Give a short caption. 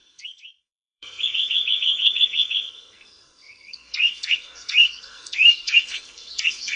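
Eurasian nuthatch singing.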